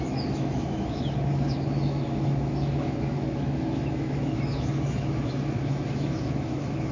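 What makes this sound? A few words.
machine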